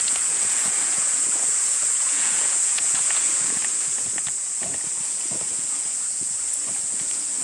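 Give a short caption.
A steady, high-pitched chorus of summer cicadas.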